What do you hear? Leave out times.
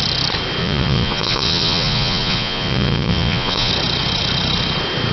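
Domestic cat purring steadily.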